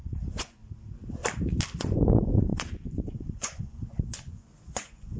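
A six-foot, eight-plait cowhide Australian stock whip being cracked repeatedly, with about ten sharp cracks at roughly one or two a second and a quick double crack around one and a half seconds in. A low rumbling noise swells under the cracks about two seconds in.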